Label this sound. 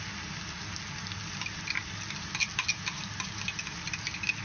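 frying food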